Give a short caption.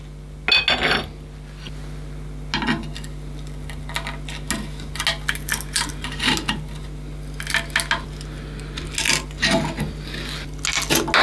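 A steel flat-blade screwdriver prying and scraping the rotten, broken wooden handle off the tang of a rusty 1930s Adriance adjustable wrench: irregular clinks of steel on steel mixed with scraping and splintering wood.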